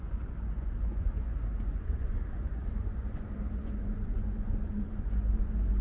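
City street traffic: a steady low rumble of passing vehicles, with a steady low engine hum joining about one and a half seconds in.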